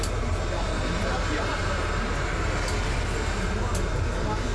airport Graz Feldkirchen - windy terrace
airport sounds on a windy restaurant terrace.